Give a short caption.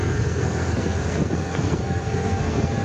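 Motorcycle engine running steadily while riding at road speed, a constant hum with wind buffeting the microphone and road noise.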